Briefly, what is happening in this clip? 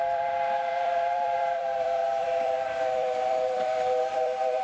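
15-inch-gauge steam locomotive sounding its chime whistle in one long blast over a steady rushing noise.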